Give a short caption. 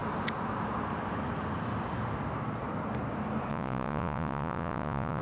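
Steady mechanical noise: an even hiss over a low hum, its tone sweeping slowly, with a few faint clicks.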